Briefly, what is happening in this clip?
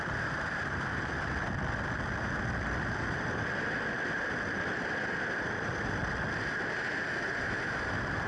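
Freefall wind rushing over a skydiving camera's microphone.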